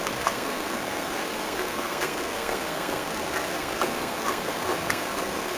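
Cheese being grated on a stainless steel box grater: faint, short scraping strokes at an uneven pace of about one or two a second, over a steady hiss.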